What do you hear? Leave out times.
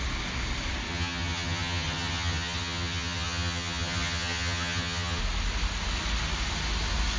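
Heavy rain pouring down, a steady hiss of rain falling on wet surfaces.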